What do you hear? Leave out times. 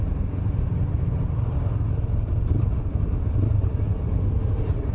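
Yamaha YZF-R25's parallel-twin engine running at low, steady road speed.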